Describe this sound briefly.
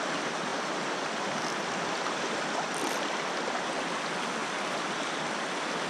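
Steady rush of a shallow, rocky mountain river running over stones.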